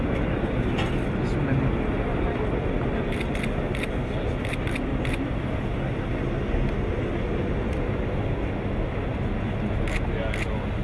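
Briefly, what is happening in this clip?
Steady aircraft engine noise on an airport apron.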